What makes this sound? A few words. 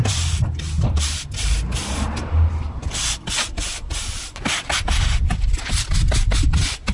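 broom sweeping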